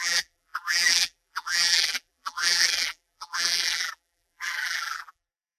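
Vulture calling: six harsh, hissing screeches, each about half a second long, roughly one a second.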